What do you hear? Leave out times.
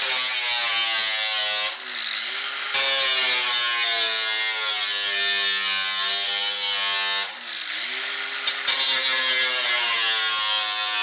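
Angle grinder with a cut-off disc cutting slots in a car's sheet-metal body panel. The motor's whine sags in pitch as the disc bites into the metal and climbs back between cuts, several times over.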